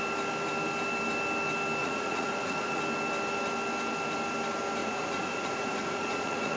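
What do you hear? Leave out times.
Macintosh SE's internal 800K floppy drive running steadily while formatting a GCR-encoded 800K disk, a constant mechanical whirr of the spinning disk and drive.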